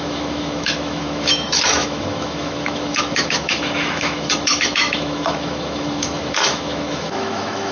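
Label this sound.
kitchen utensils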